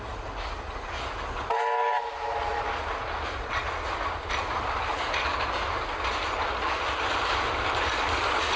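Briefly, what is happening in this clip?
Steam locomotive hauling a passenger train, its running noise swelling steadily as it approaches and passes.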